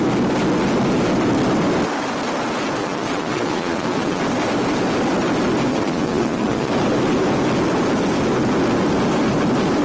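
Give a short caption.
Helicopter hovering low overhead: loud, steady rotor and engine noise, mixed with the running engines of the lifeboat underneath it.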